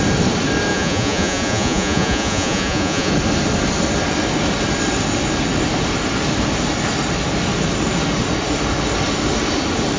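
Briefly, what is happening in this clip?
Airbus A320-family jet airliner's engines running at taxi power.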